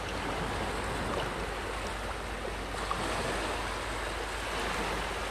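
Ocean waves washing, a steady soft hiss of surf.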